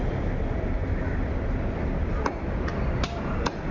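A large knife striking tilapia on a wooden chopping block: four sharp knocks in the second half, over a steady background din with faint voices.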